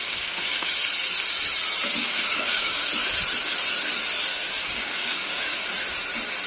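Ground shallot paste sizzling steadily in hot oil in an aluminium pressure cooker, stirred with a wooden spatula that lightly scrapes and taps the pan.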